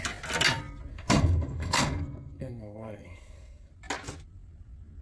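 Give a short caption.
Knocks, clicks and clatter of hands and tools working on a steel server-cabinet chassis as it is taken apart for scrap.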